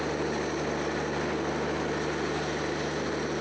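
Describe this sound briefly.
Bangladesh Railway intercity passenger train moving slowly past.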